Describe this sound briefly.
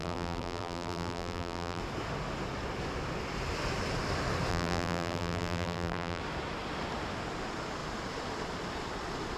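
Sea surf surging and breaking against the rocks below, mixed with wind buffeting the microphone.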